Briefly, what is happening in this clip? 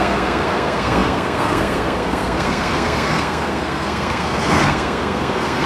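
Steady street din of traffic and vehicle engines.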